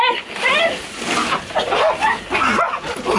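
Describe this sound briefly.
Repeated high, wavering screams and yells, several in a row, a startled reaction to a tub of cold snow being dumped onto someone asleep in bed.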